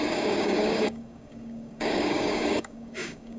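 Sony DAV-560 receiver's FM tuner stepping through the band: three bursts of hissy static, about a second each, cut off by muted gaps as it changes frequency. A faint steady hum runs underneath.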